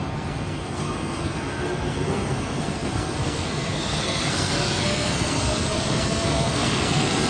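Electric train running at the station, its rumble growing steadily louder, with a faint whine slowly rising in pitch.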